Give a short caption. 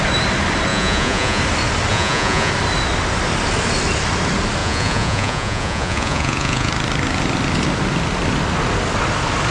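Busy street traffic: motorcycles, cars and jeepneys running and passing close by in a steady, unbroken drone.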